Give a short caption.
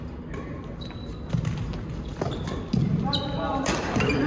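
Badminton racket strikes on a shuttlecock during a doubles rally.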